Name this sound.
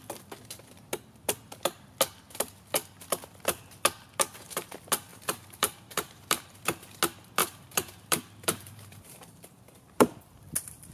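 hatchet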